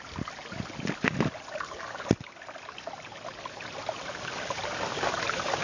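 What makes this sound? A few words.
pond water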